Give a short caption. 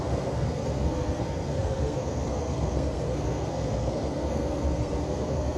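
Steady low hum and rumble inside a stationary Alstom Metropolis C751C metro car standing with its doors open.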